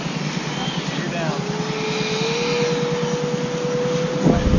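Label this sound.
electric ducted fan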